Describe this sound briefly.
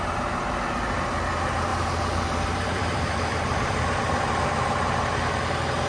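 John Deere 6615 tractor's diesel engine idling steadily.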